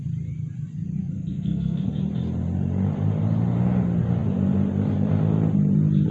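A motor vehicle engine running steadily with a low hum, growing louder from about one and a half seconds in.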